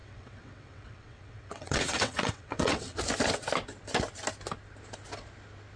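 UNO card game box and cards being handled during unboxing: a run of crackly rustles and clicks lasting about three seconds, starting about two seconds in.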